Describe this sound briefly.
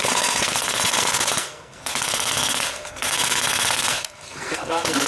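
Airsoft electric guns firing on full auto in rapid bursts.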